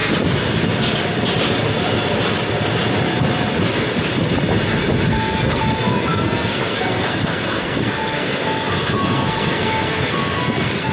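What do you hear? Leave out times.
Indian Railways passenger coach running at speed, heard at an open window: a steady rumble and clatter of wheels on rail, mixed with the noise of a freight train of covered open wagons running alongside on the next track.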